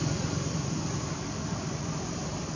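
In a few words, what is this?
traffic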